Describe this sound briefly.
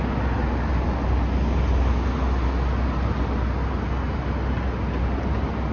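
City street traffic noise: a steady wash of passing cars with a low engine rumble.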